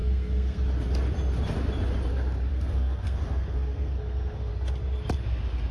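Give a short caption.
A double-decker bus in motion, heard from its top deck.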